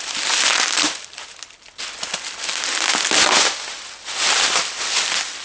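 Plastic bubble wrap crinkling and crackling as it is pulled and crumpled off a new motorcycle fairing panel, in several loud bursts about a second or two apart.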